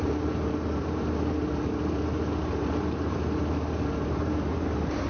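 An engine running steadily: a low, even hum with a few held tones above it. The sound changes abruptly near the end.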